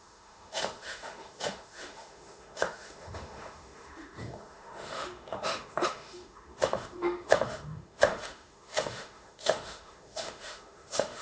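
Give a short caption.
Kitchen knife slicing red chilies on a wooden cutting board.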